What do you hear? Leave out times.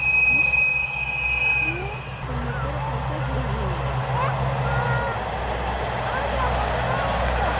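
SL Ginga steam train (C58-class steam locomotive with KiHa 141 series coaches) passing close by, with a steady run of wheel-and-rail noise and rhythmic clatter over the rail joints.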